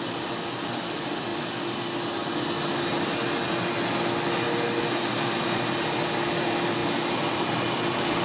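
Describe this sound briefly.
14-inch bandsaw with an 1/8-inch blade running steadily, its motor hum and blade noise continuous while it cuts curves through a taped stack of Kydex sheets.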